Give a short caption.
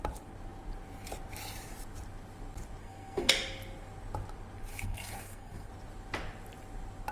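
Kitchen knife cutting raw chicken wings apart on a wooden cutting board: irregular knocks of the blade against the wood, a few louder chops among them, over a faint steady hum.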